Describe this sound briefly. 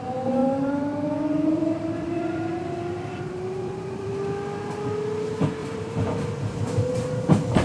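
Electric multiple unit of the Copenhagen S-train accelerating away from a station, heard from inside the carriage. The traction-motor whine climbs steadily in pitch as the train gathers speed.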